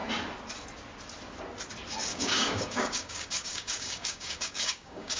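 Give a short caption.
Sandpaper rubbed by hand over a steel connecting rod cap from a V6 outboard.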